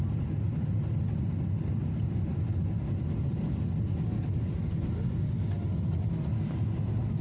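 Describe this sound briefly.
Steady, loud low rumble inside the passenger cabin of a Boeing 777 on landing, from its engines, airflow and wheels.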